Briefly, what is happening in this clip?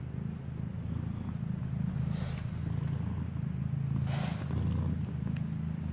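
Mother cat purring steadily and close, a continuous low pulsing rumble as she lies curled around her nursing newborn kitten.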